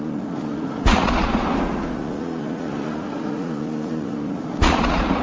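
Two gunshots, about half a second in and near the end, each a sharp crack with a short echo, over a snowmobile engine running steadily.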